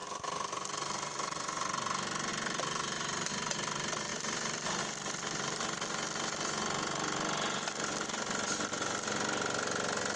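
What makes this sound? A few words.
hydraulic press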